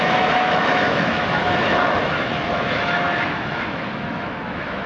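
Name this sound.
jet airliner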